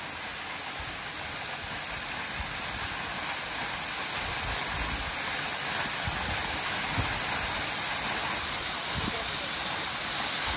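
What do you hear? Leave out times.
Small waterfall pouring onto rocks: a steady rush of falling water.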